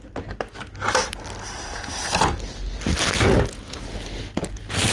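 Plastic packaging being handled and pulled out: crinkling and rustling, with a sharp click about a second in and louder rustles about three seconds in and near the end.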